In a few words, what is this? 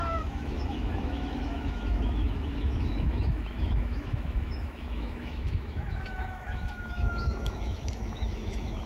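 rooster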